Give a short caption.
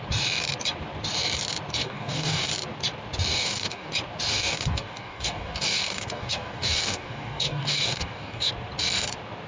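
Hot glue gun and seashells being handled.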